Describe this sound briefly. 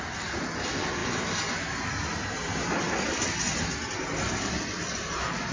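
Covered freight wagons of a passing goods train rolling by, a steady rumble of steel wheels on rail.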